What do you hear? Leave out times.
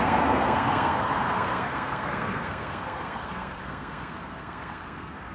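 Jet aircraft noise.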